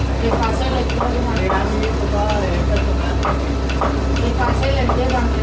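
Wooden cot leg spinning on a lathe while colour is pressed onto it by hand: crackling and scraping with scattered clicks and short squeaks over the lathe's steady low hum.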